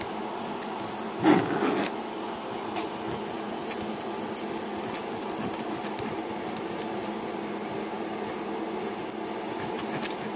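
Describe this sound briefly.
Small metal palette knife scraping and spreading oil paint across a canvas.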